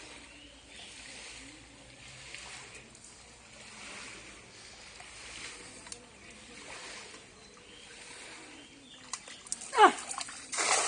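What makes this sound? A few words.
cast net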